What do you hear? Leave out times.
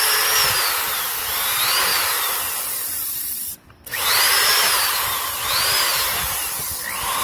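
Electric drill boring holes through a plastic jug.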